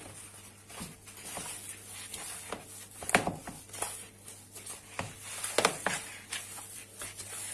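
Soft yeast dough being kneaded by hand in a plastic bowl: irregular soft slaps and squishes as the dough is pressed and folded, over a faint steady hum.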